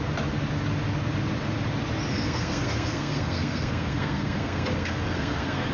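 Steady street traffic rumble with a low hum, broken by a few sharp clicks about half a second in and again near five seconds, and a quick run of high chirps between two and three seconds in.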